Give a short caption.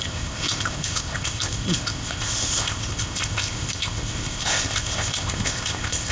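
People chewing boiled eggs with their mouths open: a string of wet smacks and lip clicks over a low steady hum.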